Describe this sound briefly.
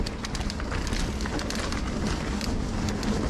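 Sonder Evol GX mountain bike riding along a dirt trail: tyres rolling and crackling over the ground while the bike rattles with many small clicks.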